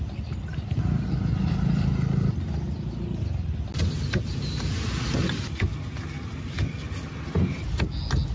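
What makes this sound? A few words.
motor vehicle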